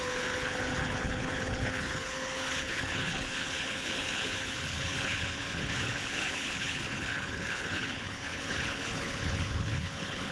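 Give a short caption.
Several sport motorcycles cruising together at steady highway speed, their engines holding long, slowly drifting tones at different pitches. Low wind buffeting on the microphone runs under them.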